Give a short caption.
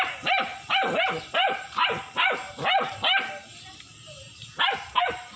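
Black German shepherd puppy barking.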